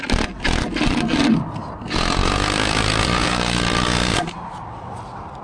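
Cordless drill boring into a wooden gatepost with a long bit: a few short bursts, then a steady run of about two seconds with a sharp knock partway through, stopping about four seconds in.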